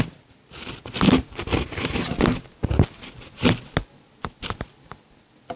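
Handling noise on a phone's microphone: hoodie fabric rustling against it, with irregular knocks and clicks as the phone is moved and set in place. The loudest knocks come about two and a half and three seconds in, then only a few light clicks.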